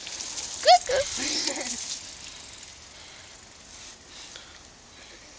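A person's short vocal cry with a sharply rising pitch about half a second in, followed by a few weaker voice sounds and a brief rustle; then only faint outdoor background.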